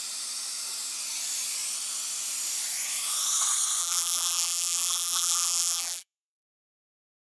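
Dental suction tip drawing air and fluid in the mouth, a steady hiss that grows louder and gains a lower gurgling tone from about three seconds in. It cuts off suddenly near the end.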